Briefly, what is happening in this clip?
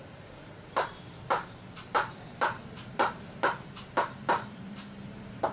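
Pen stylus tapping and clicking on the glass of an interactive touchscreen board as a diagram is drawn. Separate sharp taps.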